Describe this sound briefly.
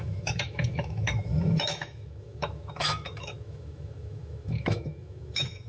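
Drinking glasses and cups clinking as they are picked up and set down on a cabinet shelf: a string of sharp clinks at uneven intervals, some ringing briefly.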